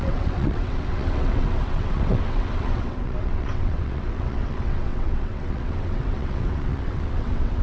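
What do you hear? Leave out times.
Car running, a steady low rumble with wind noise on the microphone.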